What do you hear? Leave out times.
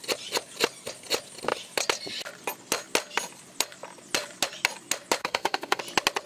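Cleaver blade striking a wooden chopping board as garlic is minced.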